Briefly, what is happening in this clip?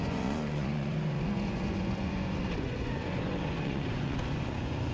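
Aprilia Tuono motorcycle engine accelerating and easing off through a run of curves, its pitch climbing and dropping again and again as it revs and shifts gear, over steady wind and tyre rush.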